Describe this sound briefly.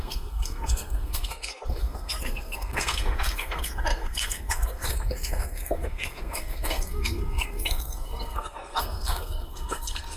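Two people biting and chewing fried chicken lollipops close to the microphone, with irregular sharp crunchy clicks.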